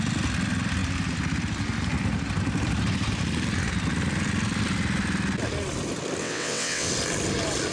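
Ariel single-cylinder four-stroke trials motorcycle engine pulling at low revs up a slippery grass slope. About five and a half seconds in, the deep engine note drops away.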